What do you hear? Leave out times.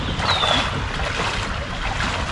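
Creek water lapping and splashing around a kayak, with small irregular splashes and a low rumble of wind on the microphone.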